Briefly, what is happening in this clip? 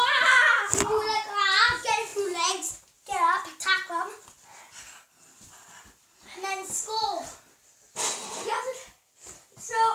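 Young children talking.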